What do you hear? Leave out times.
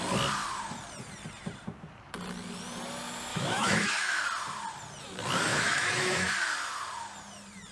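Electric drill boring drain holes through a plastic 55-gallon drum, in about four separate runs. The motor whine rises and falls in pitch with each hole.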